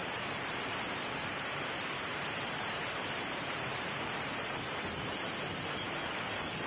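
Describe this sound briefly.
Makita M0900B angle grinder running at full speed with its disc grinding down a protruding weld on steel plate: a steady, loud hiss of abrasive on metal over the motor's high whine. The speed holds steady as the disc is pressed into the work, with no bogging down.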